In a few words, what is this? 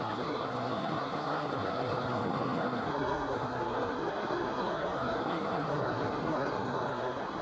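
ocean waves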